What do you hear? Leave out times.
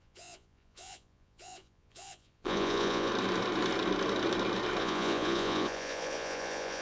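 Vertical band saw running and cutting small yellow plastic parts, a steady noisy buzz of blade through plastic whose tone changes abruptly a few times. Before it starts, four short high tones.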